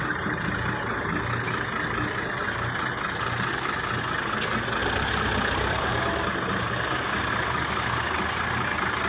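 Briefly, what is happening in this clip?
An old truck's engine idling steadily.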